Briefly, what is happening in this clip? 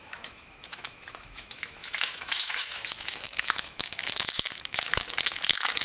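Ink-cartridge packaging being torn and crumpled open by hand.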